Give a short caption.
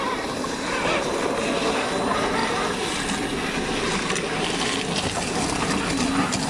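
Tamiya CC-01 RC crawler with a 55-turn brushed motor driving over rock and dirt: the motor and gears whine while the tyres crunch and scrape on the ground.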